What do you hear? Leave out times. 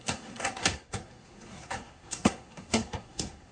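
Scissors cutting through the tape seal on a cardboard computer box: a long run of irregular sharp snips and clicks.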